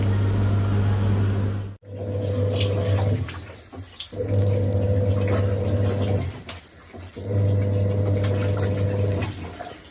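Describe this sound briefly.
Water running from a bathroom tap into a ceramic basin, over a steady low hum.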